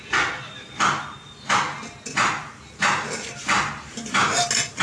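Spoon scraping and stirring through thick cooked chana dal in an aluminium pressure cooker. It makes a regular stroke about every two-thirds of a second, each sharp at the start and then fading.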